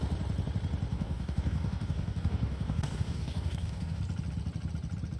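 Off-road vehicle engine running steadily while driving, a loud, dense low rumble with fine rapid pulsing.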